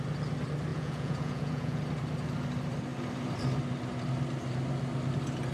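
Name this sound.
diesel truck engine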